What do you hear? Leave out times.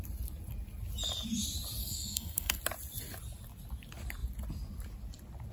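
Baby rhesus macaque chewing and crunching nuts, a run of small sharp cracks and clicks over a low rumble.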